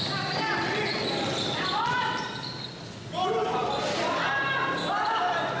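A basketball being dribbled on a gym court during a game, in a large echoing hall, with players and spectators calling out.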